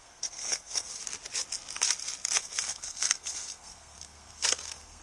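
A small hand trowel digging into root-bound creek gravel: irregular scraping and crunching of stones, with roots tearing as clumps are pulled loose.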